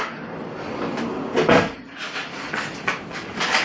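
Kitchen cabinet being opened and rummaged through: a sharp knock a little under two seconds in, with lighter clicks and knocks around it.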